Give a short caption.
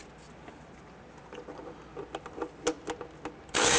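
A few light tool clicks.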